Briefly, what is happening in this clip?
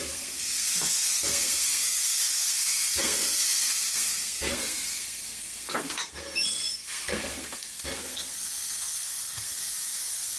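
Climax geared steam locomotive moving slowly.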